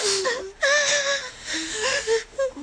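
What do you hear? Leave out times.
Women wailing and sobbing in grief: repeated high, wavering cries broken by gasping breaths.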